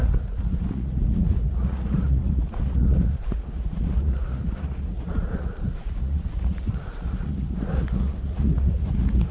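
Wind buffeting the microphone of a walking camera, a low uneven rumble, with irregular footsteps on grass.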